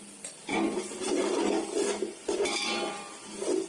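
Steel skimmer ladle scraping and clinking against the inside of a stainless steel pot in irregular strokes, stirring garlic, mustard seeds and turmeric frying in hot oil.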